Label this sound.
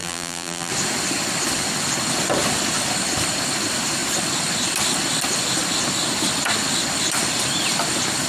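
hand tool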